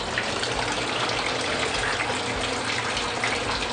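Thin streams of well water, pumped up from the aquifer, falling from spouts into a stone-lined well basin with a steady splashing trickle.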